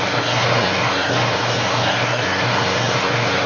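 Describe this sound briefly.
Steady low hum of running aquarium pumps and equipment, with a few short knocks and clicks.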